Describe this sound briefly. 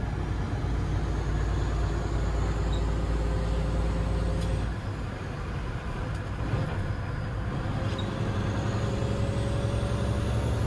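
Big cam Cummins inline-six diesel of a 1989 Peterbilt 379 pulling the truck down the road, heard from inside the cab.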